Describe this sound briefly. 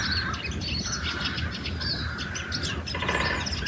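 Small songbirds chirping and calling faintly, many short chirps overlapping one another.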